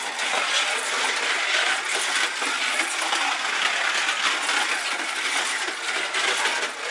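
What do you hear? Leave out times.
Slot cars running on a plastic slot track: a continuous clattering, whirring rattle that rises and falls in level.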